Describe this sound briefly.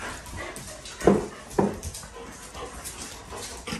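Dogs whining.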